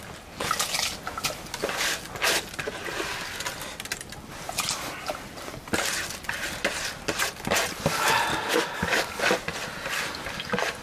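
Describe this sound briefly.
Hands working wet rice grains in a plastic bowl: irregular small clicks and brief rustles.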